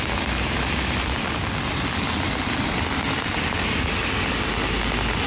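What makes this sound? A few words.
rain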